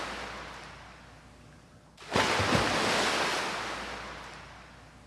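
Waves breaking on a shore. One wave washes out and fades, then a second breaks suddenly about two seconds in and dies away slowly.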